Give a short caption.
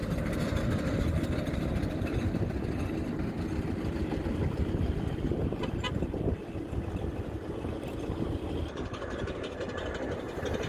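Steam road engine running along the road, a steady heavy mechanical noise from its engine and wheels.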